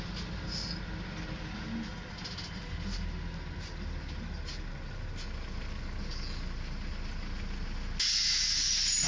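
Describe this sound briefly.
Inside a MAZ 105 city bus under way: a steady low engine and road rumble with light rattles.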